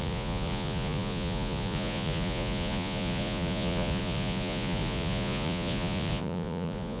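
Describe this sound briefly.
Steak sizzling on a teppanyaki iron griddle: a steady hiss.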